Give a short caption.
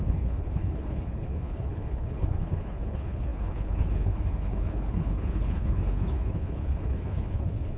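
Volvo FH13 500 truck's 13-litre straight-six diesel and tyre noise as a steady low rumble inside the cab.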